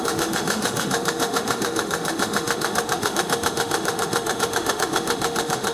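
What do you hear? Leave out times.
Hydraulic breaker on a Volvo crawler excavator hammering rock.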